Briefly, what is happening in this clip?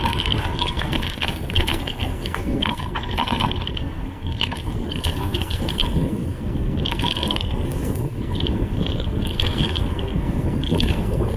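Mountain bike ridden fast down a dirt singletrack: steady rumble of the tyres on the trail, with rattles and knocks from the bike over bumps. In short stretches throughout, a high buzz from the rear freehub ratcheting as the rider coasts.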